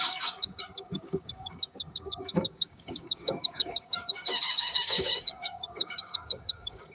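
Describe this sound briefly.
Five-day-old cockatiel chick begging while a parent feeds it: a rapid string of high ticking cheeps.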